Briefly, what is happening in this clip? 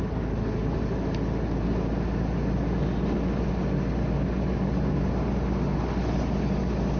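Steady engine hum and tyre noise on a wet road, heard from inside a moving vehicle in traffic.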